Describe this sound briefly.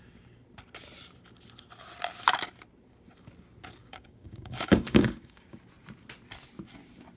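Scattered handling sounds of unpacking.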